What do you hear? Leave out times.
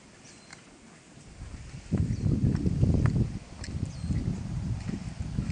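Seawater surging and sloshing through a narrow lava-rock channel.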